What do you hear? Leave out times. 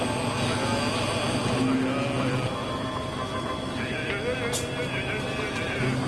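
Steady low electrical hum of refrigerated drink coolers, with faint voices in the background.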